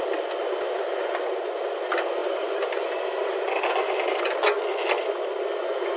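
JCB 3DX backhoe loader running with a steady, even machine noise, and a few sharp clicks and scrapes about two, four and five seconds in.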